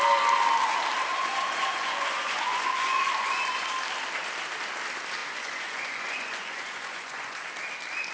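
Audience applauding, loudest at the start and gradually dying away.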